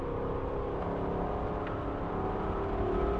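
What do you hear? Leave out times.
A 2014 Camaro 1LE's 6.2-litre V8, heard from inside the cabin under hard acceleration on track.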